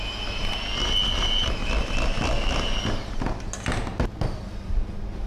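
Electric hand mixer running at speed, its wire beaters whipping softened butter with cinnamon and maple syrup in a stainless steel bowl, with a steady high whine. The motor stops about two and a half seconds in, followed by a few sharp knocks.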